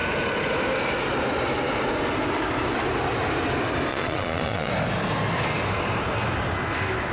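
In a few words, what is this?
jet airliner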